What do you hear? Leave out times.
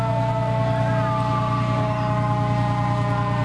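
Parked fire truck's engine idling with a steady low hum, under a steady whine that slowly drops in pitch. Faint children's voices come and go over it.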